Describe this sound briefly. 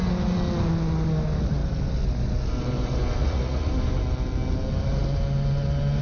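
IAME cadet kart's 60cc two-stroke engine at racing speed, heard onboard.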